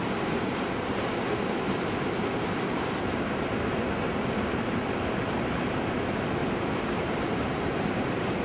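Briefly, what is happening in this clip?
The Iguaçu Falls' massive torrents crashing into the gorge in a steady, dense roar of rushing water. The higher hiss brightens and dulls a few times.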